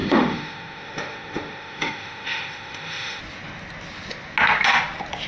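Metal kitchen utensils clinking. There is a short clatter at the start and two sharp knocks close together about four and a half seconds in, over a steady low hiss.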